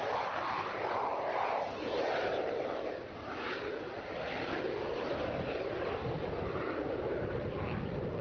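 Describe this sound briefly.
De Havilland Vampire T11's Goblin turbojet at take-off power during the take-off roll: a loud, steady rushing jet noise.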